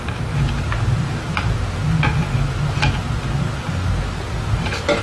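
Handling of a hose clamp on a motorcycle radiator hose: about six small, sharp clicks at irregular intervals as fingers work the clamp, with a low steady hum underneath.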